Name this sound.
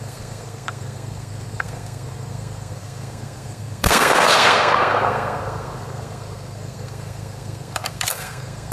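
rifle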